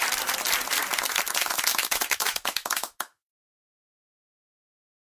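Recorded applause, many hands clapping, thinning to a few scattered claps and cutting off about three seconds in.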